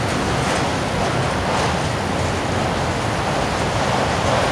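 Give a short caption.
Autorack freight cars rolling past at speed: a steady rushing rumble of steel wheels on the rails.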